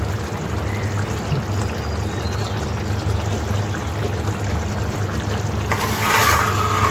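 Fish curry simmering in a metal pot: a steady low bubbling, with a brief louder rush of noise about five and a half seconds in.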